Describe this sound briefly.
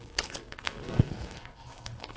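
Kraft wrapping paper and ribbon on a gift box being handled and pulled, giving scattered crinkles and rustles.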